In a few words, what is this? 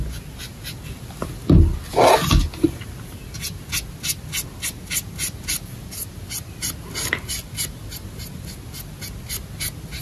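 paintbrush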